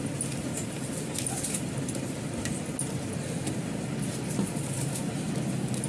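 Fingers rubbing oil over a steel dhokla plate: a faint, soft scratchy patter with a few small clicks scattered through it.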